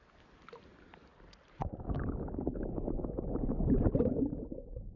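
Muffled sloshing and gurgling of river water stirred by hands holding a bass for release, heard with the microphone underwater; it starts about two seconds in and runs loud and crackly.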